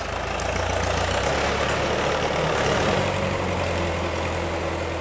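Rubber-tyred log skidder's engine running steadily, low-pitched and even.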